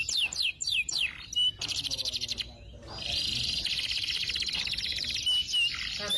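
Domestic canary singing: a quick run of falling whistled notes, a short break about two and a half seconds in, then a long, fast rolling trill with a few clear single notes near the end.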